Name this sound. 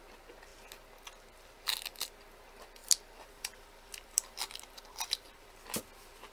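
chewing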